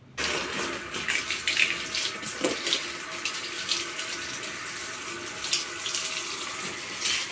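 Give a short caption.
Water spraying from a garden hose over potted plants and their leaves.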